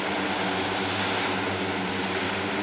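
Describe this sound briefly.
A steady, unchanging mechanical drone with a low hum.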